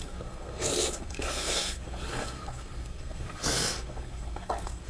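Cold bibim-naengmyeon noodles slurped through the lips in a few short bursts, the loudest a little before the end, with chewing in between.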